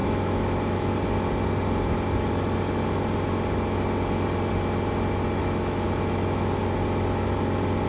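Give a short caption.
Chrysler Crown M47S 265-cubic-inch flathead straight-six marine engine running steadily, heard close up at the open engine hatch.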